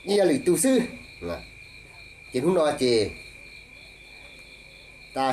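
Crickets calling in a steady, unbroken high-pitched trill that carries through the pauses in a man's talk.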